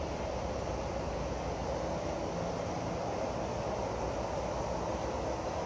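Steady rumble of parked diesel coaches idling, an even engine drone with no changes in pitch or level.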